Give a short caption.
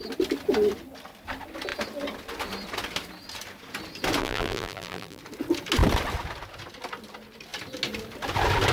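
Racing pigeons cooing: repeated low coos throughout, with a few sharp knocks.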